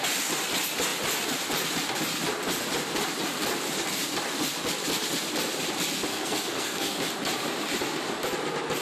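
Marching drum corps playing snare drums and bass drums as it marches, a dense, rapid rattle of snare strokes over a steady marching beat.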